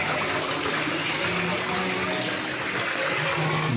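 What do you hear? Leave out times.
Water trickling and splashing steadily from a small rock waterfall into a koi pond.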